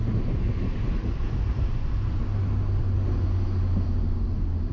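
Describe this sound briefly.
BMW M140i's turbocharged 3.0-litre inline-six heard from inside the cabin, with tyre and road noise.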